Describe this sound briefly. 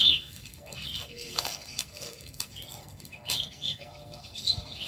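Small birds chirping in quick runs of short high notes.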